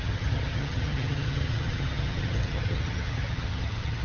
all the mornings of the ... - may 30 2013 thu